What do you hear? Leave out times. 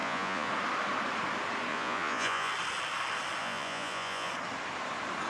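A train rolling past with a steady rumble and hiss.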